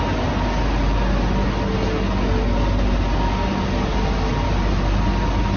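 Urban rail train running: a loud, steady low rumble with a thin constant whine over it.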